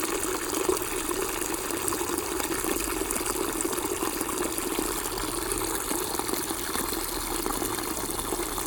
Drinking Fountain at Parc de Monterols in Barcelona
Barcelona, Spain